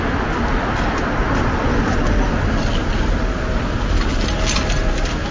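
Steady low rumble of city street traffic along a wide multi-lane road, with a few light clicks about four to five seconds in.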